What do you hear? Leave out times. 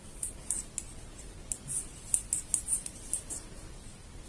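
Knitting needles clicking as stitches are worked.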